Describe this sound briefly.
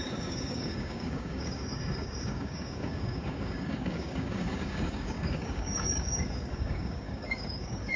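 A train rolling past with its wheels squealing on the rails in several high, steady tones over a low rumble.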